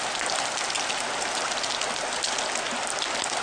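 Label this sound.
river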